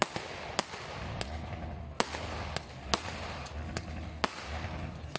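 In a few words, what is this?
fireworks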